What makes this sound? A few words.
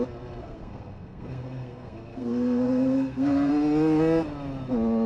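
motorcycle engine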